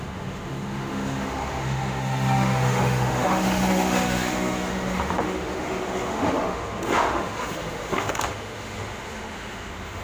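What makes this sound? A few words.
vehicle engine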